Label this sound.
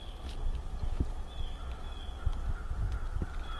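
shotgun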